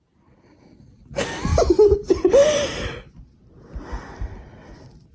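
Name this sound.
human voice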